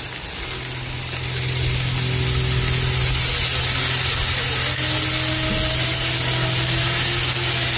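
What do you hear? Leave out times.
Marinated steak sizzling on a grill over a fire.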